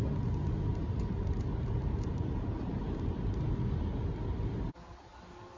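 A moving car's road and engine noise heard from inside the cabin: a loud, steady low rumble that cuts off suddenly about five seconds in.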